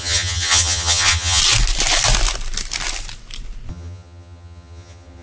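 Foil wrapper of a trading-card pack being torn open and crinkled by hand, a dense crackling rustle for about three seconds that then fades to faint card handling.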